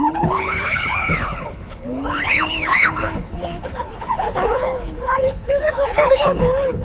After appreciating various soundscapes on this site, we recorded the soundscape of our school's playground. The students remained silent for the first minute to record the sounds from this place and also external sounds. Then, the students started playing, recreating the sounds of children using the playground.
Depois de apreciar várias paisagens sonoras no site, gravamos a paisagem sonora do parquinho de nosso colégio. Os(as) alunos(as) permaneceram em silêncio durante o primeiro minuto para registrar os sons do ambiente e externos ao parquinho. Em seguida, os(as) estudantes começaram a brincar pelo parquinho, simulando este ambiente enquanto está sendo utilizado por crianças.